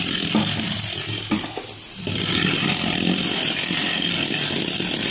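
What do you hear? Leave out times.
Mechanized Hot Wheels drift car's small drive mechanism and gears whirring steadily as its rear wheels spin and slide across the tabletop.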